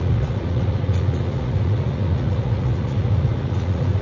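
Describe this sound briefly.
A steady low mechanical hum of room machinery with an even hiss above it, and a few faint ticks.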